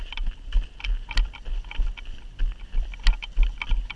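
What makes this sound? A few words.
footsteps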